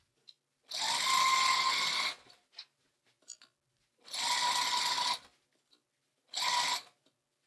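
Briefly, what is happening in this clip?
Juki sewing machine stitching through a quilt in short runs.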